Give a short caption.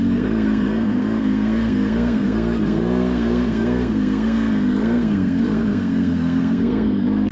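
Can-Am Renegade XMR 1000R ATV's V-twin engine running under way, fitted with an STM tuned secondary clutch.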